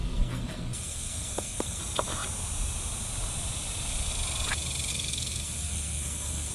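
Steady, high-pitched buzzing of insects, with a few light clicks.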